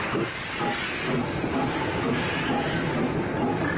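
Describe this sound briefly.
Steam tank engine No.1 Thomas, an 0-6-0T, pulling away close by, its exhaust chuffing in regular beats with a loud hiss of steam.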